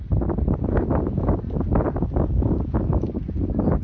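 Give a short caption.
Wind buffeting the microphone: a loud, gusting rumble that rises and falls unevenly.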